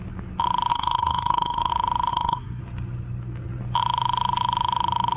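Telephone bell ringing twice, each ring about two seconds long with a rapid trill, over a steady low hum from the old recording.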